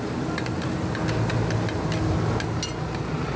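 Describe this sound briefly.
Metal spatulas tapping and scraping on a flat steel griddle as mini pancakes are flipped.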